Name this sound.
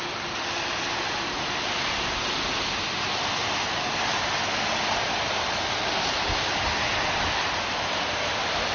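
jet airliner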